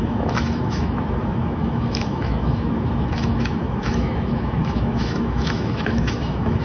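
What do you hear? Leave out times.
Orange padded aluminium splint being bent and shaped by hand.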